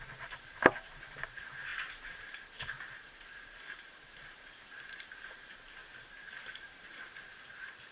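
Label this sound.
footsteps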